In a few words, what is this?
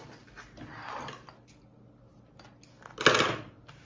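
sewing machine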